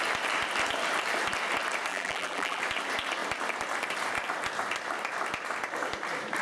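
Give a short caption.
Audience applauding.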